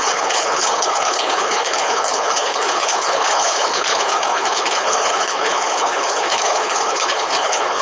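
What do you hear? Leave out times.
Small flames burning along hanging dark strips: a steady low hiss dotted with many small crackles and a few sharper snaps.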